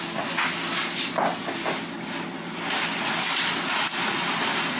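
Soft rustling of a nylon MA-1 bomber jacket as hands work into its pockets, mostly in the second half, with a few light clicks and one sharper tap about one and a half seconds in.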